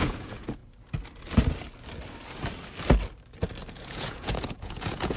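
Clear plastic bag crinkling and rustling as a toy dinosaur figure is handled and pulled out of it and its cardboard box, with a couple of dull knocks.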